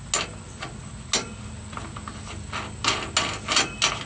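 Small metallic clicks as a brass lead eyelet is slipped onto a welder's output stud and the nut is started on the thread: two single clicks, then a quick run of clicks near the end.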